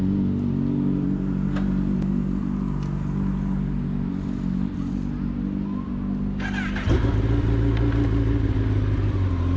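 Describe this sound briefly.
Kawasaki Ninja ZX-10R's inline-four engine idling steadily.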